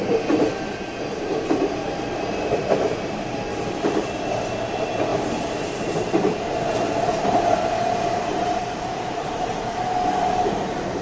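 Running sound inside a JR West 323 series electric train between stations: a steady rumble of wheels on rails, with a steady tone from its Mitsubishi full-SiC VVVF traction equipment.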